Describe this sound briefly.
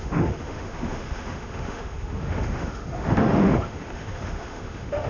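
Wind buffeting a helmet-mounted action camera's microphone, over the rumble and rattle of mountain bike tyres on a dirt trail at speed.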